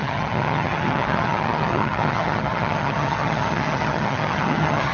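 Steady road traffic noise: an even, continuous rumble and hiss with no single vehicle or event standing out.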